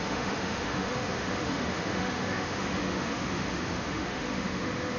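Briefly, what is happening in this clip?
Automatic horizontal baler for shredded paper running with its feed conveyor.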